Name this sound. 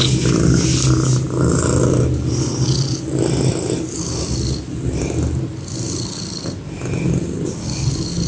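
cat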